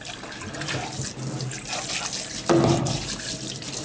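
Water running from a kitchen sink tap, with a brief louder noise a little before three seconds in.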